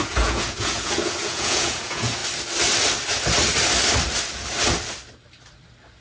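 Paper and cardboard rustling as a pair of sneakers is unpacked from its shoe box, stopping suddenly about four and a half seconds in, followed by a few faint handling ticks.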